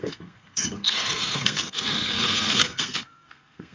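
Car brake disc on its wheel hub spun by hand, turning on the hub bearing for about two seconds starting about a second in, after a couple of short knocks.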